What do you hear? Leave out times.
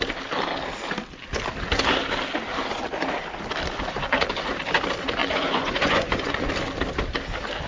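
Hardtail mountain bike riding down a loose, rocky dirt trail: tyres crunching over loose dirt and stones, and the bike rattling over rocks in a constant clatter of small knocks.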